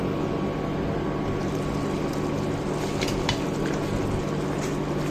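Curry chicken simmering in a stainless steel pot: a steady hiss and low hum with a few faint pops and clicks, and a wooden spoon knocking the pot once near the end.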